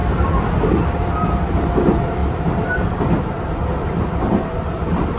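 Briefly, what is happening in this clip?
Running noise heard from inside a Tobu 10000-series-family electric commuter train at speed.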